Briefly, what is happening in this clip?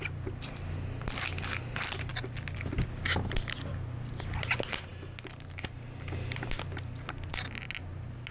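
Foil wrapper of a Pokémon Trading Card Game booster pack being torn open and crinkled by hand: a long run of irregular, sharp crackles.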